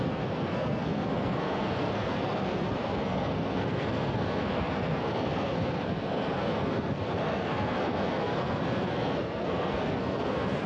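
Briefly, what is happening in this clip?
Steady rushing roar of water jetting from a concrete dam's outlet into the river, mixed with wind buffeting the microphone.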